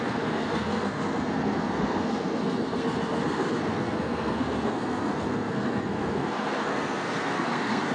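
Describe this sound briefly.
Autorack cars of a Canadian National manifest freight train rolling by: a steady, loud rumble of steel wheels on rail.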